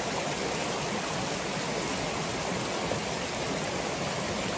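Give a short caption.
Shallow rocky mountain stream rushing and splashing over boulders in small cascades, a steady rush of water.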